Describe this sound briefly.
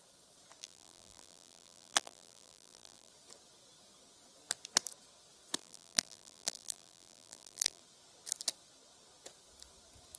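A Clark's nutcracker working at food on the ground with its bill.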